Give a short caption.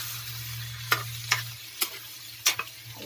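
Raw squid pieces sizzling as they hit a hot oiled frying pan.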